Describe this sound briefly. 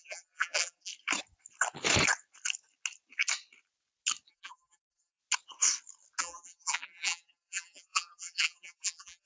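Close-miked chewing and crunching of crispy Korean fried chicken, a run of crisp bites and chews broken by short pauses, with a few louder knocks.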